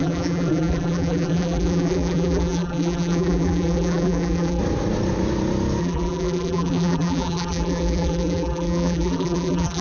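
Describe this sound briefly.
Racing go-kart engine running hard, its pitch climbing in long rises along the straights and dropping off sharply several times as the throttle is lifted for corners.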